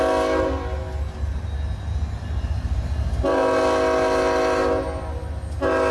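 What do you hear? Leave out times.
BNSF diesel freight locomotives rumbling heavily as they pull past.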